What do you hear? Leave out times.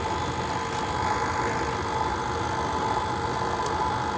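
Electric stand mixer running steadily at low speed, a continuous motor hum with a faint whine, while ingredients are added gradually to the bowl.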